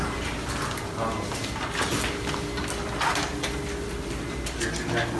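A steady low hum with faint voices murmuring over it.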